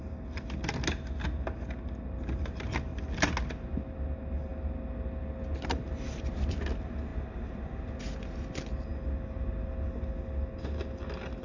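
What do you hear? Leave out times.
Metal tools and parts clinking and knocking at irregular intervals, with a few sharper knocks, over a steady low hum and drone.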